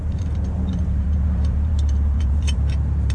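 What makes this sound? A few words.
wrench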